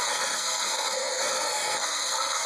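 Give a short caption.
Cordless drill spinning a wire wheel against an aluminum snow shovel blade, scrubbing the metal clean before brazing.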